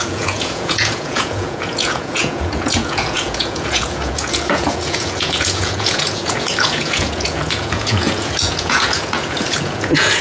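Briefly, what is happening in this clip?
Eating sounds at the table: chewing and wet mouth clicks.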